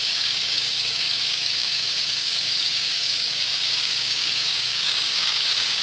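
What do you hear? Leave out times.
Flour-breaded chicken strips frying in hot oil in a skillet: a steady sizzle.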